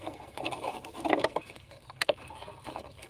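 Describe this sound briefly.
A thin trickle of spring water running out of a rock crevice into a plastic bottle.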